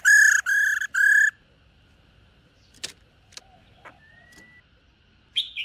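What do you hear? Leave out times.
Black-throated laughingthrush calling.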